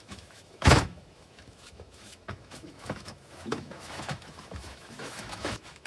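One loud thunk on an aluminium boat's bow deck about a second in, then scattered rustling and light knocks as a heavy canvas tent is unrolled and spread across the deck.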